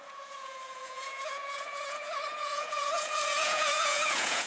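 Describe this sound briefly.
Pro Boat Zelos 36 RC catamaran's twin brushless electric motors whining at high speed on a 6S lipo.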